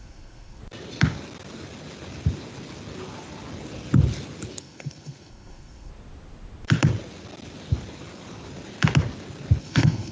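Scattered computer mouse and keyboard clicks, about seven in all, some in quick pairs, as code is selected, copied and pasted into a text editor.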